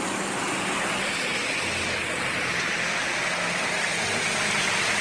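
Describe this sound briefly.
Small waterfall pouring over rocks into a river pool: a loud, steady rush of falling and splashing water.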